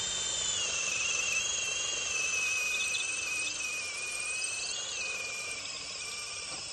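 APR AP17 cordless impact drill's motor running continuously with a high whine that sags slightly in pitch midway, then cuts off suddenly when the trigger is released.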